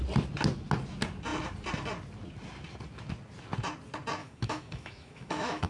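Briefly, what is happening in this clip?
Hands patting and pressing a flour-dusted sheet of tamal masa flat on a work table.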